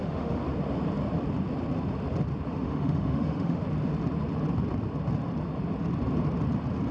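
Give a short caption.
Steady wind noise buffeting the microphone of a bike-mounted camera on a fast road-bike descent.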